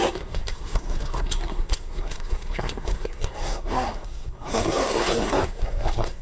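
Close-miked eating: crunchy chewing with many small wet clicks of the mouth, then noodles slurped in a long breathy slurp about five seconds in.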